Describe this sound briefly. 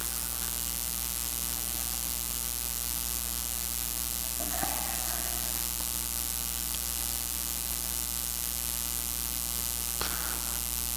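Steady electrical mains hum with a faint hiss underneath, with a couple of faint brief clicks.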